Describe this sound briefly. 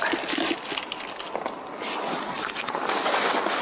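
Plastic carrier bag rustling and crinkling as it is handled and set onto a car's back seat.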